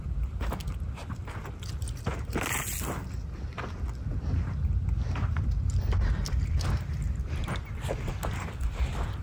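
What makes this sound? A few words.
footsteps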